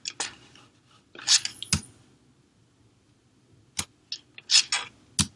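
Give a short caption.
Computer mouse clicks: about ten sharp, scattered, fairly faint clicks, with a couple of short soft hissing sounds between them.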